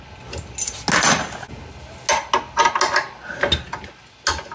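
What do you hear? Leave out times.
Irregular small metal clicks, taps and clinks from a screwdriver and small parts handled on a portable generator's alternator end around the brush holder.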